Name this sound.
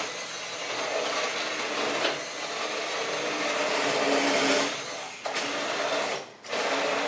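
immersion blender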